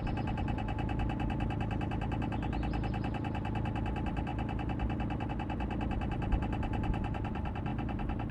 Robert Schumanplein Brussels, Klanklandschap#2 (BAS)
Brussels, Belgium